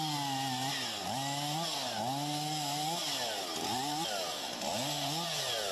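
Chainsaw cutting through a fallen tree trunk. It starts abruptly just after the start, and its engine pitch drops and picks up again several times as the chain bites into the wood and is eased off.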